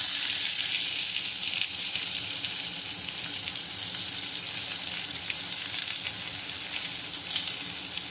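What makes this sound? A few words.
frying food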